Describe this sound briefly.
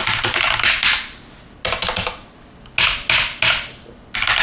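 Mechanical keyboard, an Ajazz AK33 fitted with Zealio tactile switches.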